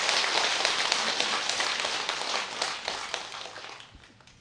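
An audience applauding, with dense clapping that dies away about a second before the end.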